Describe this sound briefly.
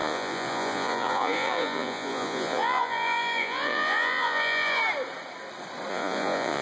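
Splashing water from freestyle swimmers, heard as a steady wash, with spectators' voices shouting and calling out over it in short bursts.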